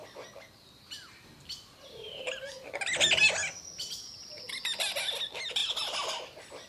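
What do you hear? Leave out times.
Goat bleating.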